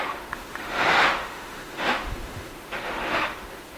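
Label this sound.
footsteps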